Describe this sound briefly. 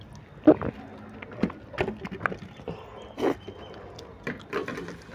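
Wet chewing and mouth sounds of someone eating a mouthful of instant noodles by hand, with irregular sharp clicks and knocks of steel plates being moved on a banana leaf.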